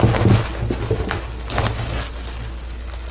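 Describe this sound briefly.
Bubble wrap being handled and pulled off a packed box: scattered crinkles and crackles.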